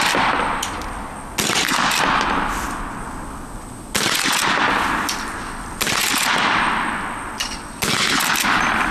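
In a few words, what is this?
rifle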